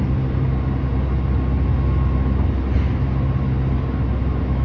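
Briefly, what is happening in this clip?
Yokohama Municipal Subway Blue Line 3000A-series train running, heard from the rear cab.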